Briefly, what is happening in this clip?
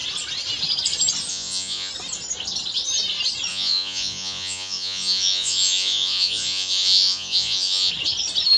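A mixed flock of small finches chirping and calling all at once: a dense, continuous chatter of short high notes with no pause.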